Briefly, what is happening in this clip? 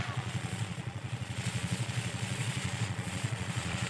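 A brief rustle of a plastic bag.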